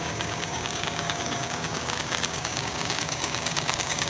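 Snack extruder production line machinery running: a steady motor hum under a dense clatter of rapid clicks that grows louder from about half a second in.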